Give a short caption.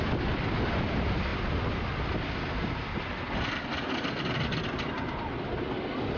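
GhostRider wooden roller coaster train running along its track at speed: a loud, steady rumble and rattle mixed with rushing wind.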